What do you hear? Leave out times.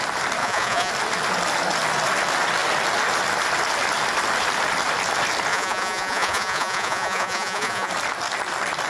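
Audience applauding: a sustained round of many people clapping that keeps up steadily throughout.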